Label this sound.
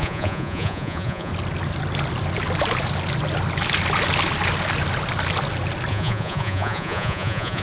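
boat engine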